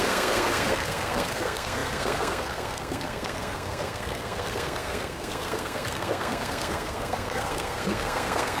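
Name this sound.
water lapping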